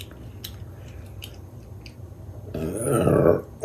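A woman's loud, deep burp lasting about a second near the end, which she blames on the root beer she has been drinking. Before it, a few faint clicks of chewing.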